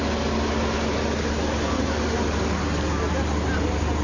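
Boat engines running with a steady low hum under an even hiss. A higher steady tone in the hum drops out about halfway through.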